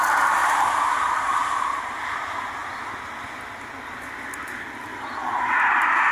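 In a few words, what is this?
traffic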